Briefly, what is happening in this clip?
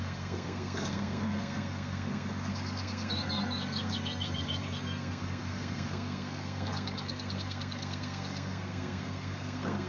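Heavy diesel engines running steadily as a hydraulic excavator works, with truck engines idling alongside.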